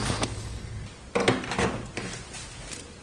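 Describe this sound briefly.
Handling noises.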